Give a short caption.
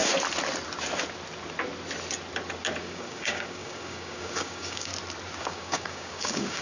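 Handling noise.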